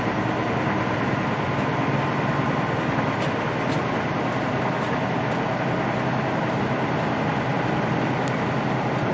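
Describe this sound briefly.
Steady drone of a semi-truck's diesel engine and tyre noise heard from inside the cab while cruising at town speed, with a few faint steady tones running through it.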